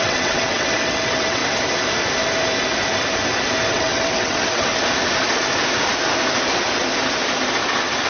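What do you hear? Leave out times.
C-17 Globemaster III flight-deck noise during landing: a steady rush of engine and airflow noise with faint steady tones.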